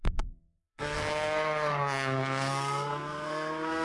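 A few loud sharp cracks in the first half second. Then the engine of Thierry Neuville's Hyundai i20 N Rally1 car runs steadily and fades as the car pulls away, its pitch sagging slightly.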